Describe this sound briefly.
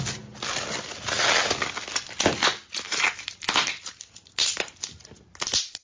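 Slime squeezed, stretched and pressed by hand, giving dense runs of crackling and popping clicks as trapped air bubbles burst.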